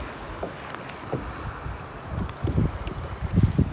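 Wind rumbling on the microphone, with a sharp click near the start and a few soft knocks as a telescoping aluminum phone-mount pole is handled and extended in a kayak's scupper hole.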